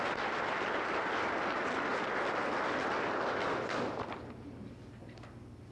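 Audience applauding, holding strong for about four seconds before dying away.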